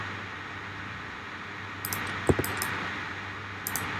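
A few faint clicks from a computer mouse and keyboard over low microphone hiss: a cluster about two seconds in and another near the end.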